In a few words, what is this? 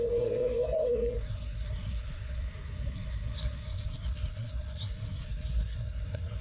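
bird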